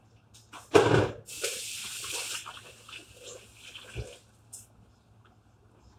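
A kitchen tap runs briefly into a sink, starting with a loud knock about a second in. The water sounds strongest for about a second, then goes on more softly with a thud near the middle before stopping.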